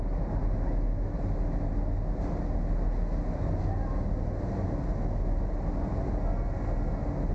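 Ferry's engine running steadily under way, a continuous low rumble with a steady hum.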